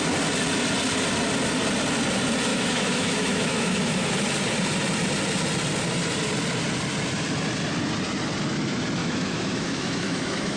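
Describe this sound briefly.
Heisler No. 6, a geared steam locomotive, working a train of open excursion cars, its exhaust and running gear a loud, dense, steady rumble.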